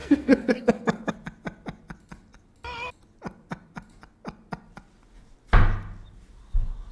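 A man's stifled, breathy laughter: a quick run of short pulses, about five a second, fading out, with a brief squeak of voice partway through and two heavier breaths near the end.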